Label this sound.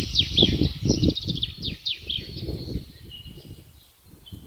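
stream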